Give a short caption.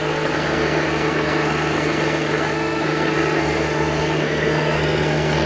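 Ditch Witch SK752 mini skid steer's diesel engine running steadily under load, driving an Erskine hydraulic stump grinder whose cutter wheel chews into a live oak stump and throws out wood chips.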